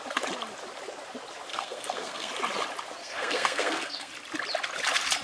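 Shallow stream water trickling over rocks, with feet wading and splashing through the ankle-deep water; the splashing swells about three seconds in, then comes as several short splashes near the end.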